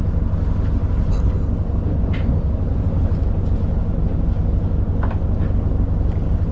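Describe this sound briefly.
Fishing boat's engine running with a steady low drone, with wind on the microphone.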